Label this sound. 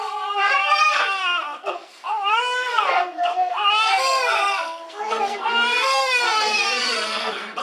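baby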